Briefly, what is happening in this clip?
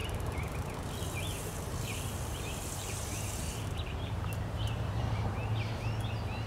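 Small birds chirping, many short calls one after another, over a steady low outdoor rumble.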